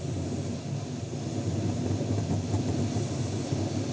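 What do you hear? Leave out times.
Car driving on the road, heard from a camera on its front grille: steady, loud road and wind noise over the engine.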